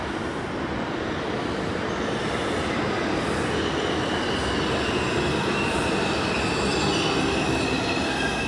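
A New York City Subway train running through the station on the tracks behind the fence, its steady rumble of wheels on rail swelling and easing as it passes. From about three and a half seconds in, a high wheel squeal rings over the rumble.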